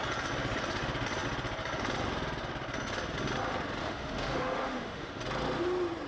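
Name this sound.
minibike engine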